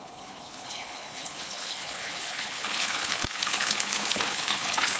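Beer-battered fish pieces frying in a pan of hot oil: a sizzle that builds and turns to loud crackling about three seconds in, with a single sharp click soon after.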